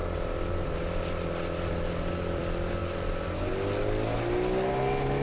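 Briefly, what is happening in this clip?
Small outboard motor on an inflatable dinghy running steadily at low throttle.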